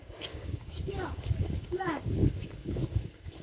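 Footsteps of people walking on an unpaved lane, with faint, indistinct talking.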